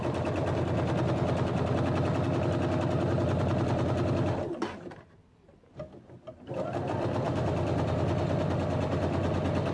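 Pfaff Quilt Expression 4.0 sewing machine running steadily while top-stitching a seam, in two runs of about five and four seconds with a short pause between.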